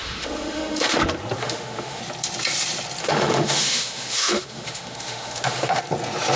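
Crinkly plastic bag rustling, with irregular knocks and clunks as food is handled and put into a small refrigerator.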